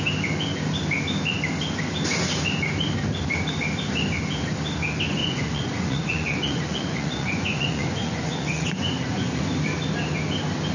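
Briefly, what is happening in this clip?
Birds chirping in many quick, repeated short chirps over a steady low hum.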